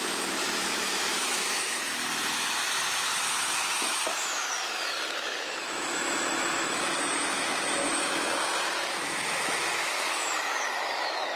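Corded reciprocating saw cutting through a thick Douglas fir beam, running loud and steady. Its high motor whine falls in pitch about four seconds in, picks up again, and falls once more near the end.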